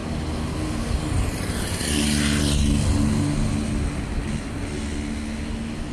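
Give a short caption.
Road traffic on a city street, a steady engine hum.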